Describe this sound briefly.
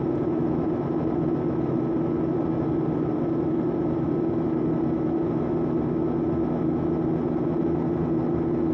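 Steady cabin drone of a Boeing 737 in climb, heard from inside the cabin. The jet engines and rushing air make an even roar with a constant hum, with no change in pitch or level.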